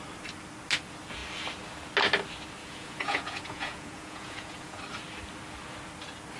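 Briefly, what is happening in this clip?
A few sharp, light clicks and knocks.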